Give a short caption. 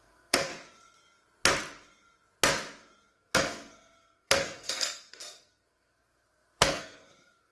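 Meat being pounded flat on a wooden cutting board.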